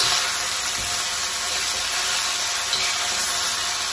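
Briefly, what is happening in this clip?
Broccoli sizzling in a hot wok while a metal spatula stirs and turns it, with a sharp scrape or tap of the spatula against the wok now and then.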